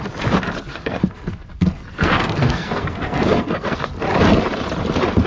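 A cardboard box rubbing and scraping against other junk as it is pushed down into a loaded ute tray, with a sharp knock at the start and another about one and a half seconds in.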